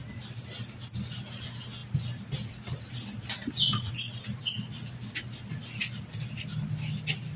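Paintbrush bristles scratching across cardboard poster board as red paint is brushed on, in short clusters of strokes: one about half a second in and another around three and a half to four and a half seconds in.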